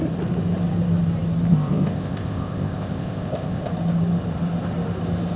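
Range Rover Classic's V8 engine running at steady low revs under load as the 4x4 crawls over a rocky ledge.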